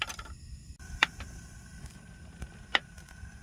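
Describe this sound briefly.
Metal tongs and cooking utensils clicking and clinking against a wooden cutting board and plate in scattered taps, over the steady low hiss of a lit camping gas stove burner and the constant chirring of insects.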